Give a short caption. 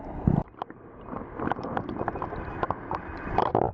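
River water heard through an underwater camera's housing.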